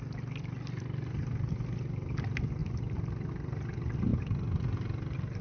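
Small boat engine idling with a steady low hum, with a few faint clicks over it.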